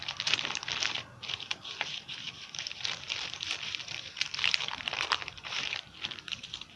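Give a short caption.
Plastic courier mailer bag crinkling and crackling as hands squeeze and tear it open.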